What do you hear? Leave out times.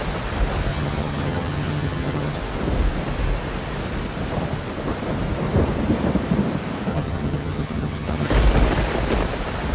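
Thunderstorm: steady rain with rolling thunder.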